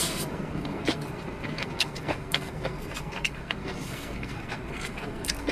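Close-up eating sounds in a car cabin: short crunchy clicks of chewing fried chicken, a plastic spoon scraping a foam bowl, and sips through a drinking straw, over a steady low hum.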